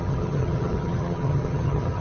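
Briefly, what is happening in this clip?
Moving bus heard from inside the passenger cabin: a steady low engine and road drone with a constant high whine, and a few faint rattles from the bodywork.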